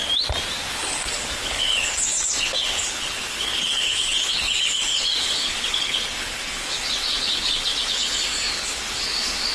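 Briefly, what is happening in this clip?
Many small birds chirping and twittering over a faint background hiss, with short high calls and trills following one another without a break.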